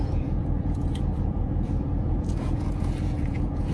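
Steady low hum of a car idling, heard from inside the cabin, with small quiet mouth and handling clicks. About three and a half seconds in comes a louder bite into a roast beef sandwich on a soft bun, with a short low sound from the voice.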